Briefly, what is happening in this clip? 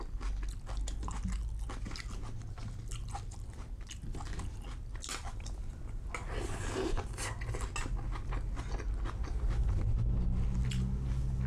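A person chewing and crunching crispy rice pancake (banh xeo) close to the microphone, with a stream of irregular crisp crackles and bites.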